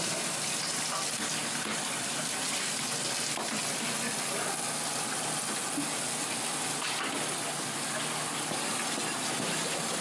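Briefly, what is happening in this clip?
Busy kitchen background.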